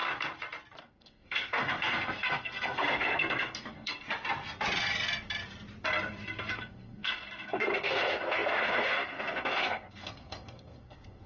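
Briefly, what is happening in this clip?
A metal bed frame and its wooden slats clattering and clinking as they are handled and lifted off.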